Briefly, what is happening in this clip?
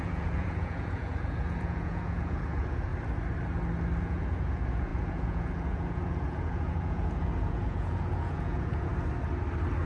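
Diesel-electric freight locomotives (an ET44AH, SD70M and AC44CW) approaching from a distance: a low engine rumble that slowly grows louder.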